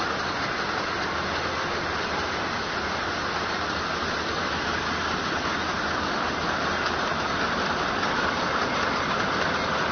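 Garant Maschinen T1441 industrial machine running steadily: an even mechanical running noise with a hiss over it.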